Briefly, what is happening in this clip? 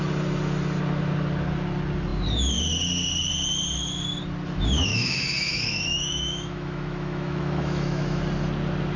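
Nissan 350Z's 3.5-litre V6 idling steadily with the A/C running while it is recharged with R134a, its pitch dipping and recovering several times.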